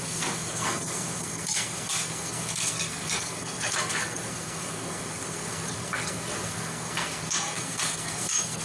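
Shrimp, onions and rice noodles sizzling as they are stir-fried on a flat-top griddle. Metal spatulas scrape and clack against the steel, with sharper clacks in the last couple of seconds. A steady low hum runs underneath.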